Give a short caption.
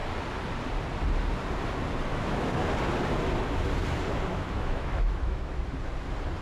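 Sea waves washing on the shore with wind buffeting the microphone.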